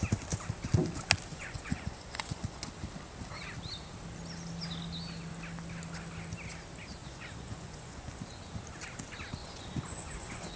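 Hoofbeats of a horse cantering on a sand arena, faint and irregular, growing louder near the end as the horse comes up to a small pole jump.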